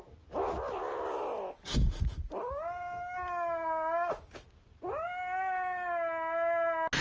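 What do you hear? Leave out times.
Grey kitten yowling: four long, drawn-out calls.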